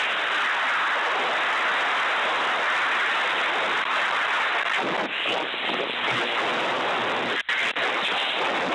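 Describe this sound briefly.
Steady rush of wind from high-speed airflow during the dive.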